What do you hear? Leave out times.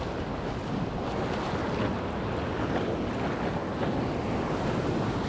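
Ocean surf breaking and washing, heard through steady wind buffeting on the GoPro's microphone.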